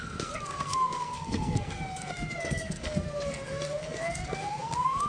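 Ambulance siren wailing slowly. Its pitch falls for about four seconds, climbs back up over the next two, and starts to fall again near the end, over a low background rumble.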